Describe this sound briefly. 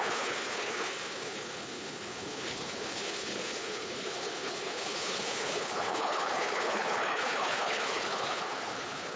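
Ocean waves breaking and washing up a beach.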